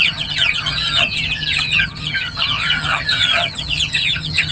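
A cage full of young chicks peeping continuously: many short, high peeps that slide downward in pitch, overlapping one another.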